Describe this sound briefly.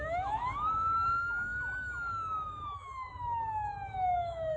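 Siren of the convoy wailing: each cycle rises quickly.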